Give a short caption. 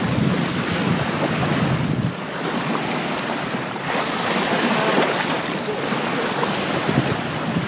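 Bow wave rushing and hissing along the hull of an X-41 sailing yacht moving through the sea, with wind buffeting the microphone.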